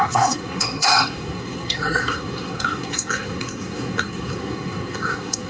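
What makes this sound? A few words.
fried chicken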